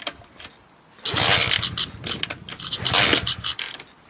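A pit bike's small single-cylinder engine kicked over about three times. Each kick spins it briefly with a rapid low chuffing and a clatter from the kick-start mechanism, but the engine does not fire: adding fuel has not cured the no-start.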